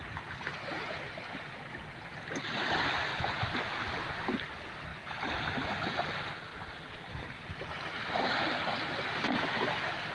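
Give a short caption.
Small waves washing over a shallow sandy shore, with wind on the microphone, swelling and fading.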